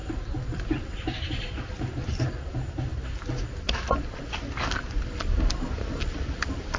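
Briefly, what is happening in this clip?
Thick okra soup sliding and slopping out of a tipped aluminium pot into a ceramic dish, with scattered soft squelches and ticks.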